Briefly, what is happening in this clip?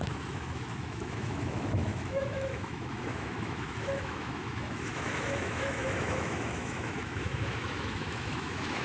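Seawater washing and lapping steadily, with a few sharp splashes and knocks scattered through it.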